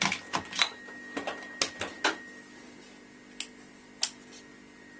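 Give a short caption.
Plastic clicks and knocks of plugs and the rocker switch on a power strip.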